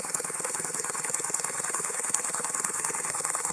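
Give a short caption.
Stuart Turner Star piston-valve model marine steam engine running fast on compressed air: a rapid, even exhaust chatter with a hiss of air.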